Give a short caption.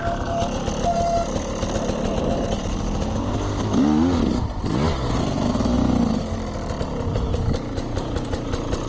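Off-road motorcycle engine revving up and down under load while being ridden over dirt trails, its pitch rising and falling repeatedly with the throttle and gear changes.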